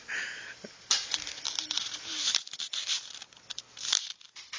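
Irregular rustling and crinkling with sharp clicks, coming in quick bursts, with a faint held hum about one and a half seconds in.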